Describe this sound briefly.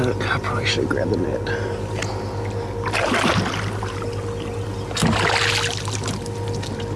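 A few knocks and clatter of gear being handled in a small fishing boat.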